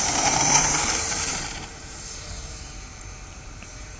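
Electric RC Cessna 182 model's Racerstar BR2826 brushless motor and propeller running hard on the takeoff run: a high whine over rushing noise. It peaks about a second in and fades to a lower steady level as the plane climbs away.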